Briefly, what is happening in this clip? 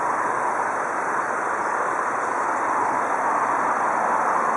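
Steady outdoor background noise.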